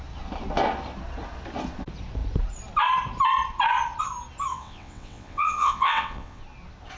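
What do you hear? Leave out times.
A dog yipping.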